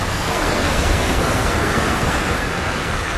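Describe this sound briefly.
Sea surf washing onto a sandy beach with wind buffeting the microphone, a steady rushing with a low rumble that swells and eases.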